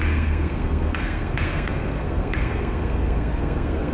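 About six short, sharp taps at uneven intervals, typical of writing on a classroom board, over a steady low electrical hum.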